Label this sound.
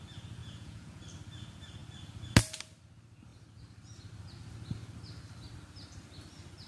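air rifle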